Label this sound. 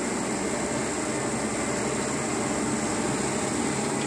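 truck engine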